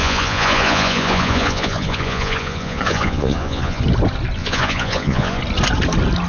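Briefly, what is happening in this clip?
Wind buffeting the microphone and water sloshing against a small boat's hull at sea, with a few short knocks.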